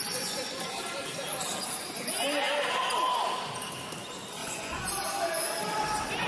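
A futsal ball being kicked and bouncing on a hardwood indoor court, the knocks echoing in a large hall, with players calling out and spectators chattering in the background.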